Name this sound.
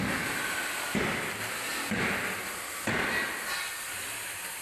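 rain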